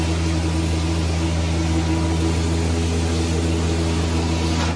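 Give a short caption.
Carpet-cleaning hot-water extraction machine running steadily while its wand cleans carpet tiles: a loud, even drone with a strong low hum.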